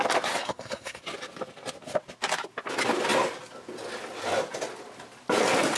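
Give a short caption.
Cardboard box and plastic insert of a vinyl Funko Pop figure being opened and handled as the figure is pulled out: a string of clicks, scrapes and rustles.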